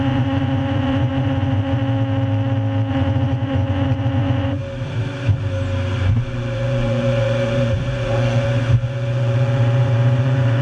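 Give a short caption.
The 400-plus horsepower engine of a tracked stump-destroyer machine runs steadily under load while its rotary head planes stumps.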